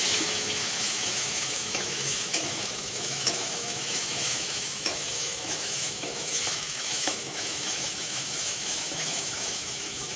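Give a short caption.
A splash of water hitting spiced onion masala in a hot kadai.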